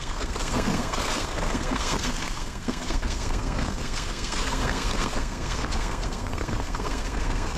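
An e-mountain bike rolling fast downhill over a leaf-covered dirt trail: steady tyre noise crackling over dry leaves, with many small knocks from the bike over bumps and a low wind rumble on the microphone.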